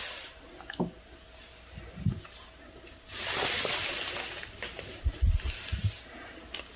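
Ink calligraphy brush finishing a stroke on paper with a brief soft swish, then a longer rustle as the sheet is slid along the desk, followed by a few soft thumps.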